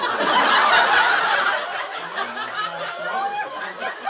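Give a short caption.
Audience laughing.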